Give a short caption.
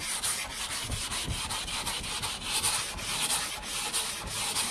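Sandpaper on a hand sanding block rubbed back and forth over a primed truck door in quick, even strokes: block sanding the primer before paint.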